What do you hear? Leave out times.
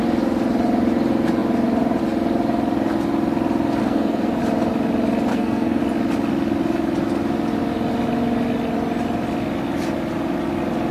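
Boat engine running steadily with an even, unchanging drone, slowly getting a little quieter.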